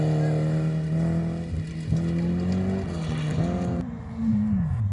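Volvo saloon rally car accelerating hard, its engine revs climbing and dropping with several quick gear changes. About four seconds in the sound cuts abruptly to a duller engine note that slows and then picks up again.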